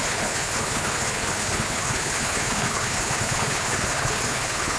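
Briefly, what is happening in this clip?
Engine-driven corn sheller at work: its small engine runs steadily under load, under a constant rushing noise of cobs being shelled and kernels pouring out.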